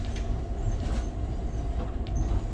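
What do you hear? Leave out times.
Moving Amtrak passenger train heard from inside the car: a steady low running rumble with a constant hum.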